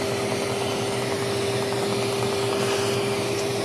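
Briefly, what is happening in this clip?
Er:YAG resurfacing laser system running during treatment: a steady mechanical hum, like a fan or pump, with one strong unchanging tone.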